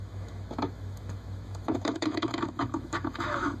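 Small plastic toy pieces handled close to the microphone: a single light click about a second in, then a run of light clicks and rustling through the second half.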